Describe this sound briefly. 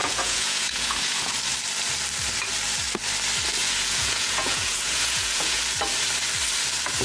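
Sliced mushrooms, diced bacon and chopped onion frying in a stainless steel pan, a steady sizzle.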